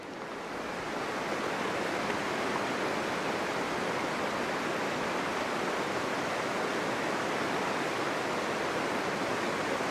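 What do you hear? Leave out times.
Whitewater rapids rushing.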